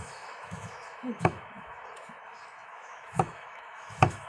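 Three short, sharp crunches, a second or more apart, from biting into crisp kedondong (ambarella) fruit; the third is the loudest.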